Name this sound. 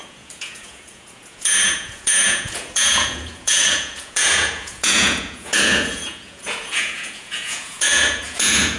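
hammer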